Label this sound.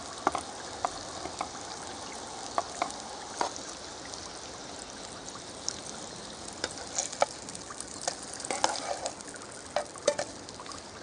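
frying food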